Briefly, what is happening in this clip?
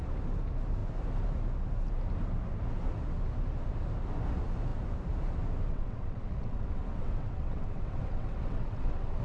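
Steady cab noise of a MAN TGX lorry at motorway speed on a wet road: diesel engine drone, tyre hiss on wet tarmac and wind against the cab, heaviest in the low end.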